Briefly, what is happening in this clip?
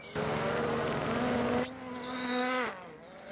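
Rally car's engine at full throttle as it passes at speed.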